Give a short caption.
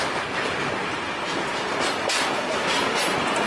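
Intermodal freight train of pocket wagons loaded with lorry semitrailers rolling past close by. A steady rumble of steel wheels on rail is broken by sharp wheel clacks, often in quick pairs.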